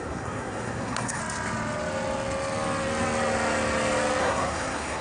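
ParkZone J-3 Cub RC plane's brushless electric motor and propeller whining in flight, growing louder as it passes close by about four seconds in. Two sharp clicks about a second in.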